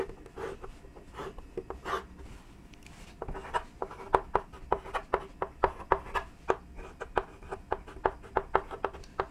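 Chalk on a blackboard: a few longer scraping strokes drawing straight lines, then, from about three seconds in, a quick run of short taps and scratches as letters and numbers are written.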